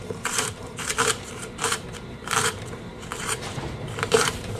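Knife cutting through celery stalks on a wooden cutting board: about seven separate crisp crunching cuts, unhurried, roughly one every half-second to second.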